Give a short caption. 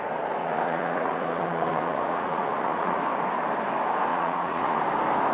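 Car going by on a wet street.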